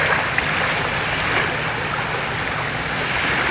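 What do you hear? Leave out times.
Small sea waves washing in and breaking on the shore, a steady hiss of surf with no gaps.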